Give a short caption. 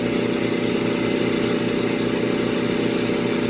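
A motor-driven machine running steadily, a constant hum with no change in pitch or level.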